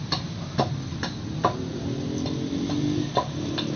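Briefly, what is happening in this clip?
Small 10 kg pneumatic forging hammer running.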